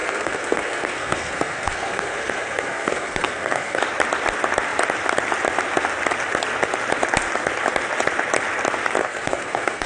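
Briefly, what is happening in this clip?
Sustained applause from a large crowd of legislators: dense, even clapping with many sharp individual claps standing out.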